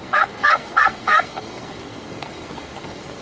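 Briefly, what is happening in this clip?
Turkey yelping.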